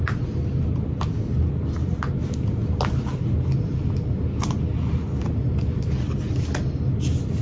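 Soft rustling and scattered light clicks of fabric and vinyl pieces being handled at a sewing machine, over a steady low hum.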